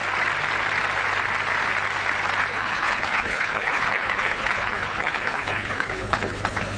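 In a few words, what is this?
audience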